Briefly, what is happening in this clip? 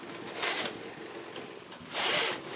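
Irregular scraping and rustling strokes of steel rebar and wire mesh rubbing against a plastic tarp as the reinforcement is handled and stepped on.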